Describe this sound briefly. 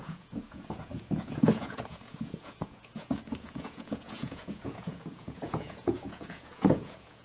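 Border collie puppy panting hard close by, with scuffles and sharp knocks from play with a ball and toys.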